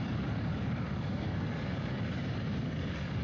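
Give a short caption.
Twin CFM56-7B turbofans of a Boeing 737-700 running at takeoff power as it rolls down the runway.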